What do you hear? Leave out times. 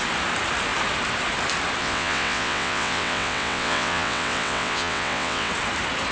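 Steady rain falling on the leaves of a shrub, an even patter with now and then a single louder drop.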